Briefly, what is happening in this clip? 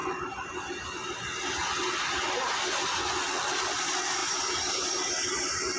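A group of road bicycles riding past close by.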